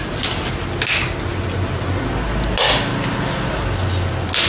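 Packing tape being pulled and torn off the roll in three short, sharp rips, one every second and a half or so, for taping foam pieces together. A faint steady hum runs underneath.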